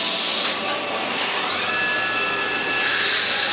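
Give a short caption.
Flood coolant on a Mazak 510C vertical machining center spraying from the nozzles around the spindle onto the table and vises, a steady hiss and splash.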